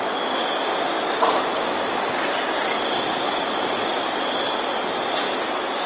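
Steady insect trilling over a constant outdoor background noise, with a few short, high, falling chirps between about a half and three seconds in.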